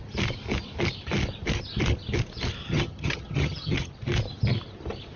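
Hand fish scaler raked repeatedly along a kahawai's side, a rasping scrape about three strokes a second as the scales come off.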